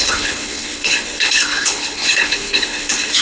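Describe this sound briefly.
A metal utensil scraping and clicking irregularly against a stainless steel pot while butter and flour are stirred together into a roux, over a light sizzle.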